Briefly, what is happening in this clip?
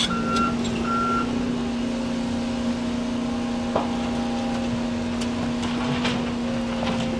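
Volvo EC 300E excavator's diesel engine and hydraulics working steadily under load as it digs and swings soil over to a dump truck.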